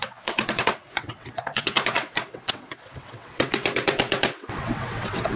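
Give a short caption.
Small hammer tapping a wooden block to drive wooden handle scales down onto a cleaver's tang, in about eight quick bursts of light, sharp taps with short pauses between.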